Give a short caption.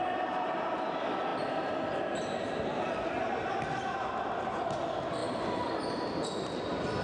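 Indoor futsal play in a large echoing hall: the ball being kicked and bouncing, sports shoes squeaking on the floor, and players shouting.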